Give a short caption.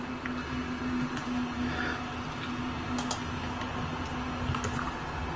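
Keys being typed on a computer keyboard while a password is entered.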